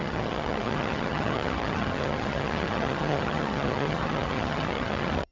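Steady rush of a stream flowing beneath a wooden footbridge, with wind buffeting the microphone. The sound cuts off suddenly near the end.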